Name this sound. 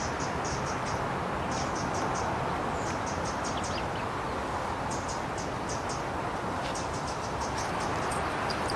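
ambience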